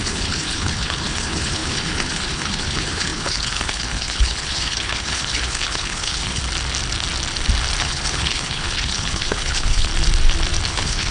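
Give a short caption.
Steak and eggs in bell-pepper rings frying on a hot stone slab.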